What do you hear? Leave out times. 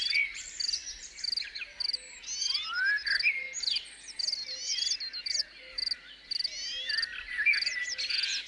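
Nature ambience: many birds singing in quick whistles and trills over a steady, evenly spaced chirping of insects.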